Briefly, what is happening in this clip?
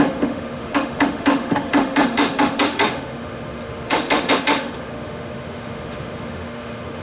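Starter solenoid on a John Deere RX95 riding mower clicking in runs of sharp clicks, some of them rapid and chattering, with no sound of the engine cranking. The owner takes it for a bad solenoid.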